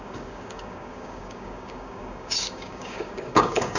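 A short hiss of lubricant sprayed from an aerosol can, then two sharp metallic clicks near the end as the steel flywheel puller is handled on the engine.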